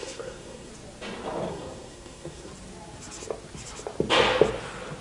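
Marker pen writing on a whiteboard: faint strokes and small taps of the tip, with a louder stroke near the end.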